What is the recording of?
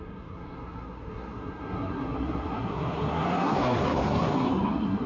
Soundscapes > Urban
voice 3 14-11-2025 car
Car, CarInTampere, vehicle